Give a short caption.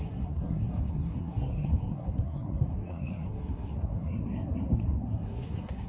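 Wind rumbling on the microphone, with small birds chirping faintly throughout.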